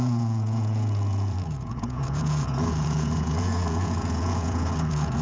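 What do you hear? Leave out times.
Off-road motorcycle engine running under load, heard close up from the handlebars, its pitch rising and falling with the throttle.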